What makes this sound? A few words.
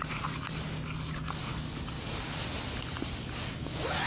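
fishing tackle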